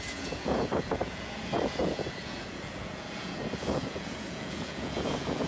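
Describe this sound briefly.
A freight train of multi-level autorack cars rolling past at close range: a steady rumble of steel wheels on rail, broken by irregular clicks and clanks as the wheels cross joints and the cars jostle.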